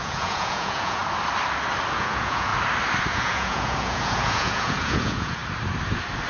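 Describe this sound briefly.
Wind buffeting the microphone in gusts over the steady rushing hiss of a twin-engine jet airliner, an Airbus A330, landing in a strong crosswind and touching down.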